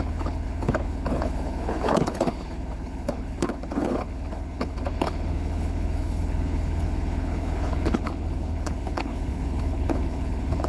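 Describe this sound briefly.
An engine idling steadily, with scattered clicks and light knocks over it.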